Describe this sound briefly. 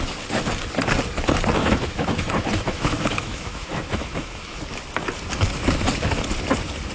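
Onboard sound of a mountain bike riding down a dirt forest trail: wind rushing over the camera microphone, with tyres rolling over dirt and leaves and frequent knocks and rattles from the bike over bumps.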